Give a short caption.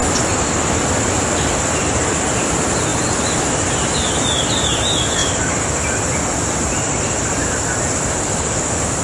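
Steady, high-pitched insect chorus over an even background hiss.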